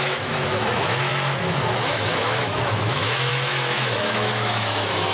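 A BigFoot monster truck's engine revving hard. Its pitch climbs and drops several times as the throttle is worked, with a steadier stretch past the middle.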